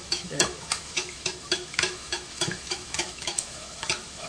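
Wire whisk beating eggs in a plastic mixing bowl, its wires clicking against the bowl about three times a second.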